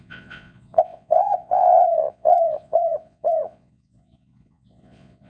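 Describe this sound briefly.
Spotted dove cooing in the 'kuk 3' style.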